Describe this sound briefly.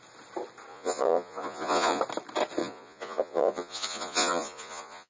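Handling noise as a small battery and a coiled power cord are moved about in a styrofoam packaging tray: irregular crackles, rustles and light knocks.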